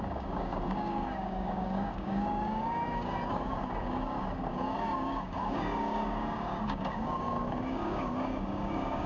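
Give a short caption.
Cross-country rally car's engine running hard through a special stage, its pitch rising and falling with throttle and gear changes.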